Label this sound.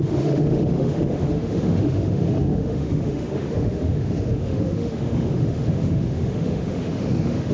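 thunder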